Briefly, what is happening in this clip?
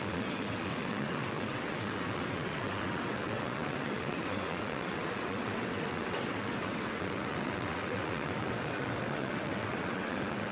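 Steady, loud din of a tractor assembly plant's floor: machinery running with a constant hum and a few steady tones, no single sound standing out.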